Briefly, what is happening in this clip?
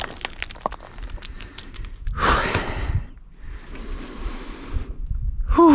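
A hiker's heavy breathing after a steep climb.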